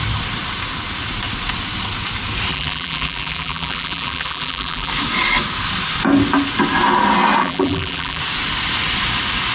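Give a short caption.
Chicken and vegetables sizzling steadily on a hot grill, with several short metal clinks of tongs against the grate as onion slices are laid on.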